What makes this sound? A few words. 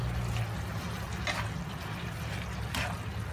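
frying pan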